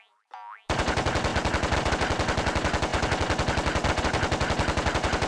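Assault rifle firing one long automatic burst, about a dozen shots a second for roughly four and a half seconds, then dying away with an echo. It is preceded by two short sounds that rise in pitch.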